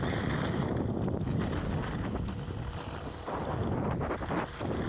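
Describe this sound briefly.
Continuous rushing noise of wind on the camera's microphone as a skier runs downhill, mixed with the hiss of snow guns spraying along the piste.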